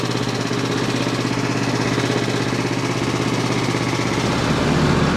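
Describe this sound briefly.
Small gasoline engine of a portable bandsaw mill running steadily.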